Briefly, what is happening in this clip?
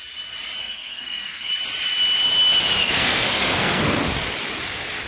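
Lockheed Martin F-35A's Pratt & Whitney F135 turbofan engine on approach, a steady high whine growing as the jet comes in low.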